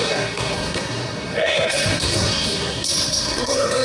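Basketball bouncing on an indoor court during play, with players' and spectators' voices calling out in a large hall.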